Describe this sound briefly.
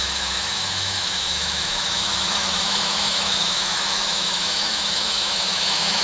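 SY X25 toy quadcopter's small electric motors and propellers whirring steadily in flight.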